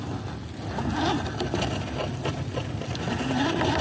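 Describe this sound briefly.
Redcat Everest 10 RC rock crawler's electric motor and gears whining, rising and falling in pitch as the throttle is worked over concrete rubble, with scattered knocks and clatters of tyres and chassis against the rocks.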